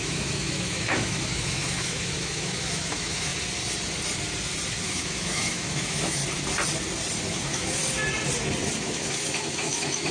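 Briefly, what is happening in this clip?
Cylinder boring machine running as its boring bar cuts the bore of an air-cooled motorcycle cylinder.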